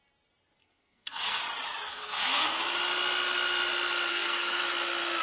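Corded electric drill driving a wood screw through a 50 mm floor board into a joist. It starts slowly about a second in, runs up to full speed and holds steady for about three seconds, then winds down with falling pitch near the end.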